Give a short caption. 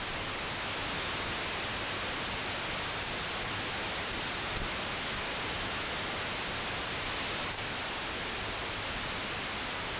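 Steady hiss with no other sound: the noise floor of a mute film transfer.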